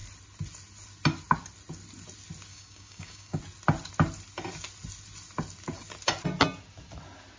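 Wooden spatula scraping and knocking against a frying pan as diced salted radish and garlic sizzle over high heat, in irregular stirring strokes. Near the end the sizzle and stirring stop.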